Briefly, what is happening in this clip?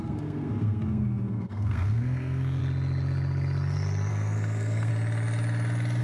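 Buick Grand National's turbocharged V6 revved in a few quick blips.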